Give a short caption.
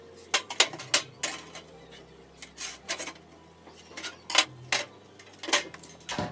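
Irregular light metallic clicks and taps, a dozen or so sharp ones, as a steel ruler, square and marker pen are set down on and moved along a perforated sheet-metal cable tray.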